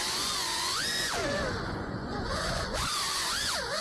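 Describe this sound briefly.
FPV drone's brushless motors and propellers whining, the pitch rising and falling with the throttle.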